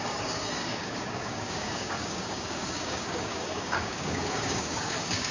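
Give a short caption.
Mine-train roller coaster cars running along the track: a steady rumble and rattle of wheels on rails.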